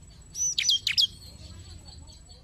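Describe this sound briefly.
Bar-winged prinia (ciblek) singing in several long bursts of rapid, high chirping notes, each burst opening with a short, lower held note, with scattered single chirps between the bursts.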